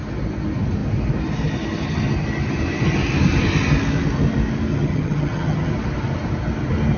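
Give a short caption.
Road and engine noise inside a moving car's cabin.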